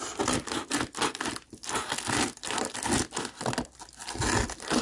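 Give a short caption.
Yellow box cutter slicing through packing tape and a cardboard parcel, the cardboard tearing as it goes.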